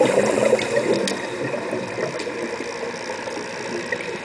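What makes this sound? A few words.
diver bubbles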